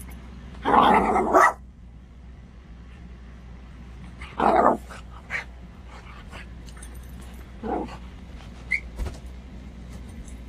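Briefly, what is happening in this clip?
Dogs barking while they play.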